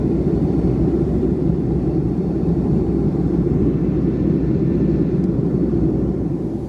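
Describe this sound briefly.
Steady low rumble of an airliner's engines and airflow in flight, heard from inside the passenger cabin.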